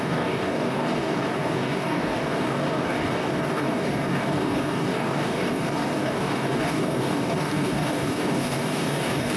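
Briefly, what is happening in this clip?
Homemade propane venturi forge burner with a welding-tip jet, firing steadily with a continuous, even noise of rushing gas and flame.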